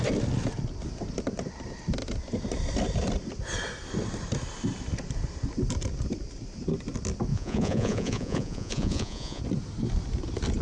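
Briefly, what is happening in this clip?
Irregular knocks, bumps and scrapes from a grouper being handled and set down on a plastic fishing kayak's deck and hull.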